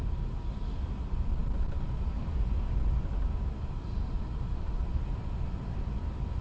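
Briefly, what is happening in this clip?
Cabin noise inside an E6 series Shinkansen cruising at about 300 km/h: a steady low rumble of the running gear and air rush.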